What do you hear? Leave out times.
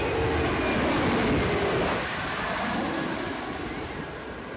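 Twin-engine American Eagle regional jet flying low overhead on final approach with its landing gear down.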